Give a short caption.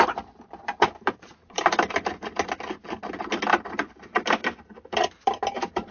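Plastic cover being fitted onto a switch enclosure and its screws driven in with a hand screwdriver: irregular scratchy clicks and rattles.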